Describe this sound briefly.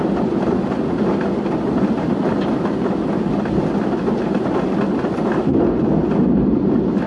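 Heavy rain pouring in strong, gusting wind.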